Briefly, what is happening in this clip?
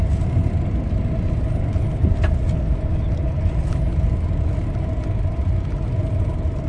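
Bicycle riding on an asphalt path: a steady low rumble of wind buffeting the camera microphone and tyre noise, with a faint steady hum and scattered light clicks.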